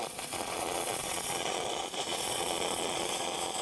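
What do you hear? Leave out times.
MIG welding arc from a spool gun on a Lincoln Electric POWER MIG 255C, laying a bead on aluminium pipe with 100% argon shielding gas: a steady hiss.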